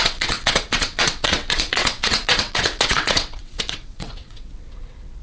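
A deck of tarot cards being shuffled by hand, a fast run of card flicks that stops about three and a half seconds in, followed by a couple of light taps as cards are laid down on the table.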